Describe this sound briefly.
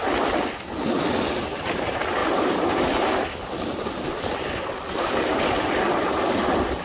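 Wind buffeting the microphone over the hiss and scrape of edges sliding and carving on semi-firm groomed snow.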